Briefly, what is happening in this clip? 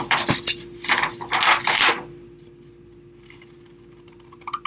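Construction paper and craft supplies being handled and rustled, in two spells of crinkling with sharp clicks and a short pause between them.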